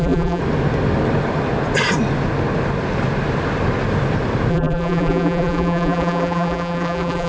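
Steady road and engine noise of a car driving along a paved road, heard from inside the cabin. Two brief high-pitched noises stand out, one right at the start and one about one and a half seconds in.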